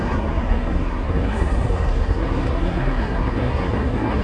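Steady wind rumble buffeting the camera's microphone outdoors, an even noise heaviest in the low end.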